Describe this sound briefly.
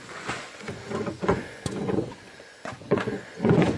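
Footsteps on bare OSB roof sheathing: hollow wooden thuds at a steady walking pace, with a scuff of grit and shingle debris under the boots.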